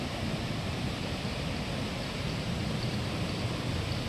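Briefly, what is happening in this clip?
Waterfall cascading over sloping rock.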